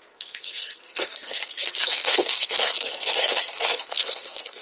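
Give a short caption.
Plastic wrap being torn and peeled off a cardboard box, crinkling and crackling.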